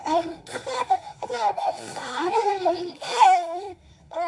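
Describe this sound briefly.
A baby and a young girl laughing together in high-pitched giggles and squeals.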